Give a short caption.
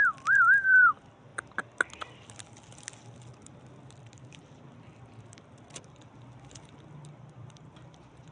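Two wavering whistles.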